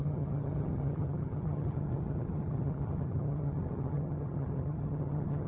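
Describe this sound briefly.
Steady in-flight cabin drone of an Embraer 190 airliner: the low rush of its GE CF34 turbofan engines and the airflow over the fuselage, heard from a window seat.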